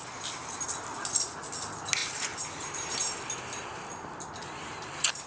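Two dogs playing rough: scuffling, with many scattered sharp clicks and light jingles.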